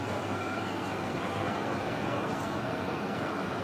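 Passenger train's coaches rolling through a station, a steady rolling noise of the train on the track.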